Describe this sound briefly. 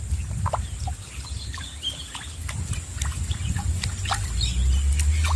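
A surface lure being pulled across calm water, making small gurgles, drips and splashes in quick uneven spurts.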